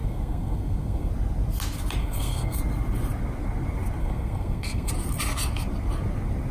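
Foil stick packet of powdered tea crackling and crinkling as it is handled and tipped to empty into a ceramic cup: a couple of sharp cracks a little after one and a half seconds in, then a cluster of crackles around five to six seconds.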